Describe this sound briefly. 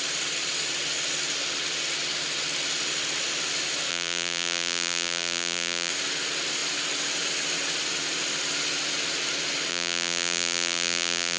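Farm tractor's diesel engine running steadily as it works a field, with a steady high whine over it, slowly growing louder as the tractor approaches.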